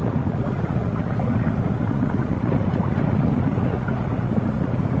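Sailboat's engine running steadily, a low even hum.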